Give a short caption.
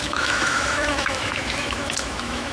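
Hands rubbing and squeezing a raw octopus coated in a wet, chopped-chili marinade: soft wet squelches and many small sticky clicks.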